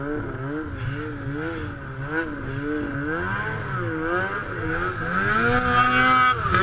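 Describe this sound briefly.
Snowmobile engine revving up and down over and over as the sled is ridden through deep snow.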